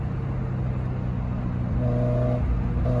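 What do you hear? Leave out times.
1996 Mazda Miata's 1.8-litre four-cylinder engine heard from inside the cabin on the road.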